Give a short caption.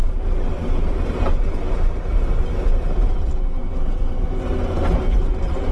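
Kubota SVL75-2 compact track loader's diesel engine running steadily under load, driving a Bobcat Brush Cat rotary brush cutter as it mows dry grass and weeds, heard from inside the cab with a heavy low drone.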